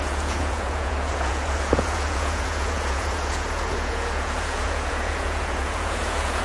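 Campfire burning with a steady rushing hiss and one sharp pop of burning wood about one and a half seconds in.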